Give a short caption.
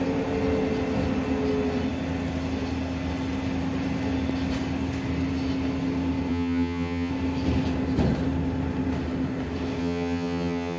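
Interior of a Volgabus-5270.G4 city bus under way.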